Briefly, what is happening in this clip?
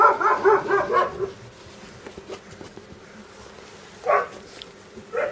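Doberman puppies yipping as they play-fight.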